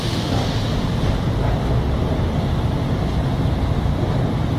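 Loud, steady machinery rumble of a working land drilling rig, heard from the rig floor. A hiss of escaping air fades out within the first second.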